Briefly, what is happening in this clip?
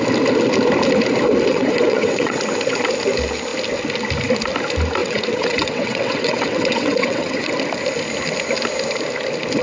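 Muffled underwater noise recorded through a submerged camera, with the bubbling of scuba divers' exhaled air.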